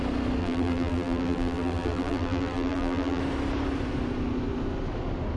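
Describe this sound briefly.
Motorcycle engine running under way.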